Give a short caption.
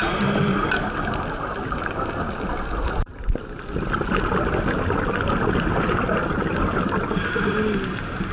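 Underwater sound of scuba diving.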